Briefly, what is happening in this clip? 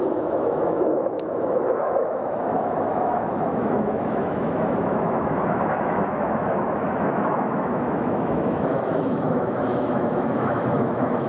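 A formation of single-engine F-16 Fighting Falcon jets passing low overhead, a loud, steady jet-engine noise.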